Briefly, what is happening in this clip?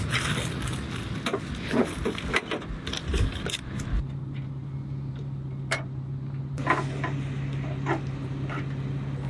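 Handling noise from unpacking a cardboard-boxed EZ Trunk storage unit: packing paper rustling, cardboard and plastic panels scraping, and clicks and knocks as the parts are moved.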